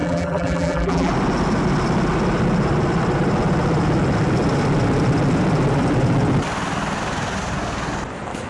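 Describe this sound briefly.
MV-22 Osprey tiltrotor aircraft.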